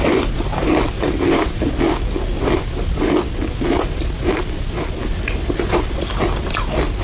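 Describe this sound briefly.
Biting and chewing a block of compressed shaved ice coated in matcha powder: many quick, crisp crunches one after another as the icy block breaks between the teeth.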